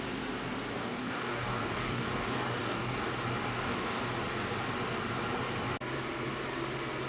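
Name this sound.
machine hum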